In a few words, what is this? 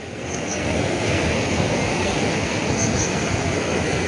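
flowing water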